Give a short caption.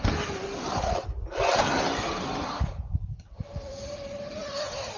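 Sur-Ron L1e electric dirt bike passing several times, its motor whine rising and falling with the throttle over tyre and wind noise. Each pass swells and fades, and the sound cuts off abruptly between short clips.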